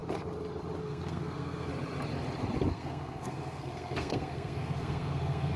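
John Deere 7530 tractor's six-cylinder diesel engine running steadily at low revs while the tractor stands still, a little louder toward the end. Two short knocks stand out, a little under 3 seconds in and again at about 4.5 seconds.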